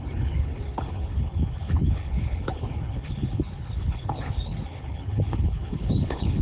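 Tennis balls struck by rackets in a baseline rally: sharp pops about every second and a half to two seconds, the near player's hits louder than the far player's.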